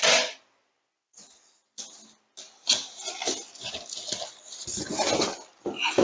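A sharp clack just after the start, then cardboard box flaps and packaging rustling and scraping, with scattered knocks, as a tinted folding golf-cart windshield is slid out of its shipping box; a heavier thump comes near the end.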